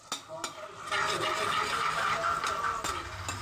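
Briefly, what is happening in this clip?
Chopped onions sizzling in hot oil in a kadhai as they are fried. A perforated steel ladle stirs them, clicking and scraping against the pan several times.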